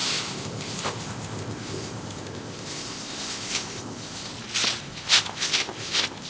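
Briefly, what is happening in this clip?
Dry fallen leaves crunching and rustling as hands scoop and crush them, with many sharp crackles. Later the sound thins to scattered clicks.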